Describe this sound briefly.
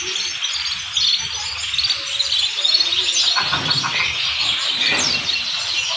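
A large flock of caged domestic canaries chirping and singing all at once: a dense, continuous chatter of short, high calls and trills.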